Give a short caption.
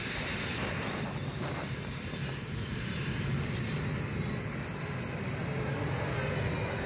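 Modified pulling tractor under full power, dragging the weight-transfer sled.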